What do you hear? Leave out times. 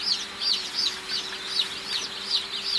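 Newly hatched chicks peeping continuously.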